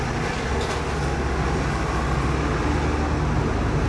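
The Gastown Steam Clock's steam whistles sounding its hourly chime, with steam hissing, over a steady low hum of idling traffic.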